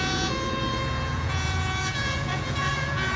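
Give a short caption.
Scania trucks moving off in convoy: a heavy diesel engine drone swells and passes while air horns sound on and off.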